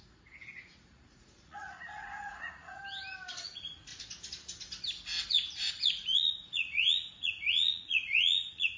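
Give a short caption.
Caged wambi songbird singing: a few short high notes.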